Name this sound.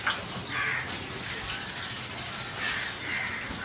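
crow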